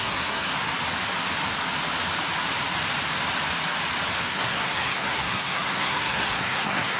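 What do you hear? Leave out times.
Shallow rocky creek running over stone ledges and small cascades.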